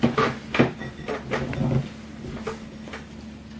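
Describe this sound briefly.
Hands squeezing and kneading homemade gelatin slime in a glass bowl.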